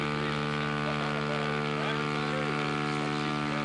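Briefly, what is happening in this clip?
The rotary engine of an RQ-7 Shadow unmanned aircraft being started: a few sharp clicks.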